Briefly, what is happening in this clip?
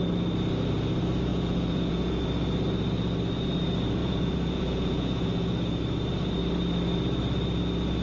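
Beech 18's twin radial engines and propellers droning steadily in flight, heard from inside the cabin.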